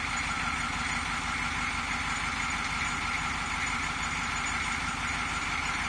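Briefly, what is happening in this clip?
1990 Chevrolet C2500's 6.2-litre V8 diesel cold-starting at around 40 °F.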